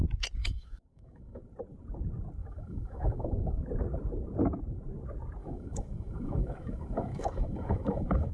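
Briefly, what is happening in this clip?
Wind buffeting the microphone and small waves slapping against a bass boat's hull, a steady low rumble.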